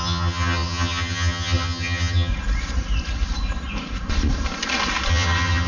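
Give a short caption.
Outdoor meadow ambience: a low wind rumble with faint bird and insect chirps.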